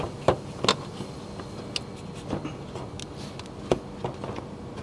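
Light, irregular clicks and taps of small screws and tools being handled and fitted by hand, over a faint steady hum.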